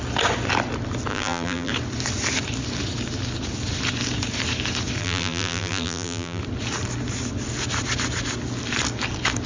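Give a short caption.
Latex gloves rubbed, squeezed and clenched together on the hands: continuous rustling and crinkling with scattered sharp clicks.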